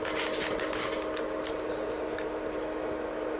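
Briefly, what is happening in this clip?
Camera being handled and repositioned.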